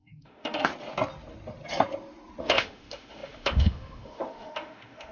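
Wire grill rack clinking and rattling against a metal basin as a marinated whole chicken is handled and laid on it, a string of sharp metallic clicks with one dull thump a little before the four-second mark.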